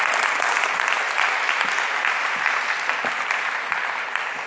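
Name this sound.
audience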